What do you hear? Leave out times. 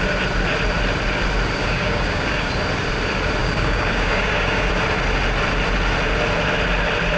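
Honda trail bike's engine running steadily while riding at an even speed, with wind rumbling on the microphone.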